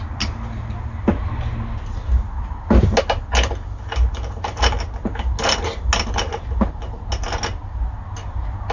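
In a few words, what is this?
milling machine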